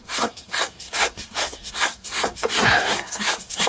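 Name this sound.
hands rubbing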